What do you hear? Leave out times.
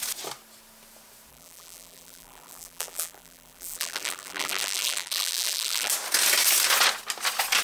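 Plastic wrap and paper packaging of a laptop box being pulled off and unwrapped by hand: crinkling and tearing in four bursts.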